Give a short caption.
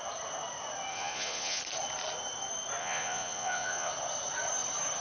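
Tropical forest ambience.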